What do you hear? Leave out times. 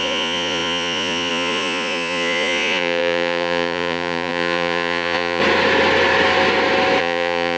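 Circular saw running at full speed with a steady high whine, taking a shallow pass of no more than 1/16 inch into a wooden tabletop blank as it is pushed back and forth along its track.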